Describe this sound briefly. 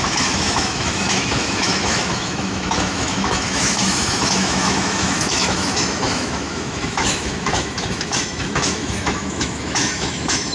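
Fareed Express passenger coaches passing close by, their steel wheels clattering over rail joints in a continuous run of irregular clicks over a steady rumble.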